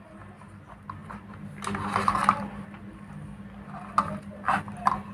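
Wires and parts being handled on a switch board mounted on a metal plate: a scraping rustle about one and a half seconds in, then three sharp clicks near the end.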